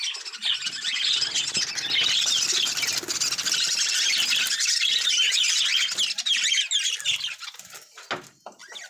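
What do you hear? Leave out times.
A flock of caged love birds (small parrots) chattering and screeching without pause, with short flaps of wings.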